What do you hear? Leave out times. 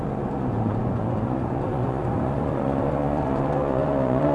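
BMW M3 E46's straight-six engine running at speed, its note rising and falling with throttle and gear changes.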